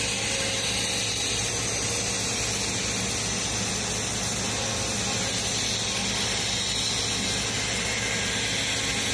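Routmac YL-12242R CNC router running a cutting program, its spindle at 16,000 rpm routing a wooden sheet. The noise is loud and steady throughout.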